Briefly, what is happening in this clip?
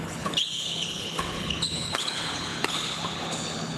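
Badminton rally.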